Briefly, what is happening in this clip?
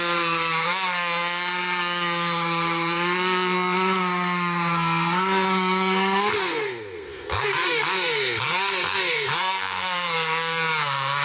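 Stihl 500i two-stroke chainsaw fitted with a Westcoast Saws Barkbox muffler, cutting a log at full throttle. It makes several cuts and drops back to a lower idle between them.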